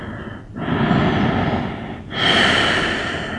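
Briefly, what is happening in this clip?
A man breathing slowly and deeply, close to the microphone.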